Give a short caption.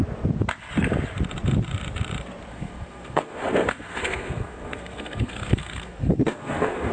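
'Indescribable' consumer firework cake firing a long, unbroken run of shots: repeated launch thumps and bangs from aerial bursts, with crackling between them.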